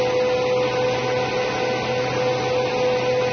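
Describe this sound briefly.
High-speed four-side planer moulder running: a steady high whine over constant machine noise, swelling and easing slightly.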